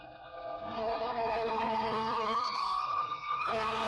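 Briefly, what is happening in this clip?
Fire engine sirens: one winding down.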